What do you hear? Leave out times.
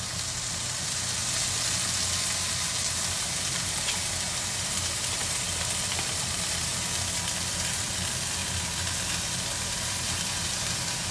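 Pork belly slices sizzling steadily in a frying pan over a low hum.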